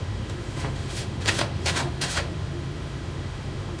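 Tarot cards being handled as a card is drawn from the deck: a quick run of soft card rustles and slides in the first half, then quiet room noise.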